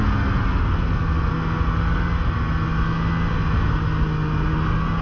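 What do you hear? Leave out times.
Snowmobile engine running steadily under throttle while riding.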